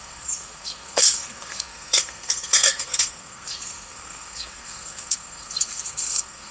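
Metal clinks and clanks as a metal pot is handled on a small homemade wood-burning stove made from a metal dish drainer. A sharp clank about half a second in is the loudest, followed by several more knocks over the next two seconds and a few faint ticks after.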